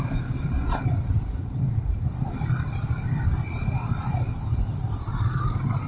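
Motorcycle riding noise: a steady low rumble of wind on the camera's microphone over a Yamaha MT-15's single-cylinder engine running on the move. Faint higher tones come and go above it.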